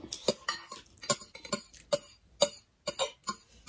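Close-miked eating sounds: an irregular run of short, sharp wet clicks and smacks of chewing, about three a second.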